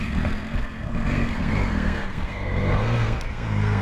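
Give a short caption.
Yamaha motorcycle engine revving up and down in repeated surges as the bike climbs a rough off-road slope.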